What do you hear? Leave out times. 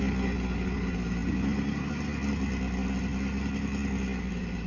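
Engine of a truck loaded with logs running as it drives down a dirt mountain road.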